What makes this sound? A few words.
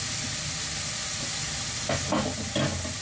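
stir-frying food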